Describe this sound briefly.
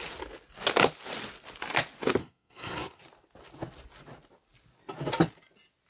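Plastic wrapping on a boxed wood stove crinkling and tearing as it is pulled open.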